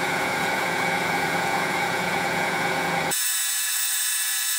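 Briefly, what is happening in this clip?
Lathe spinning a finned aluminium engine cylinder while sandpaper wrapped on a stick is held inside the bore to polish it: a steady whir with the hiss of the abrasive.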